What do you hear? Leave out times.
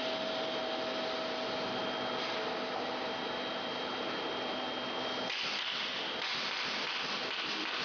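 Steady mechanical hum with a faint high whine, like a motor running.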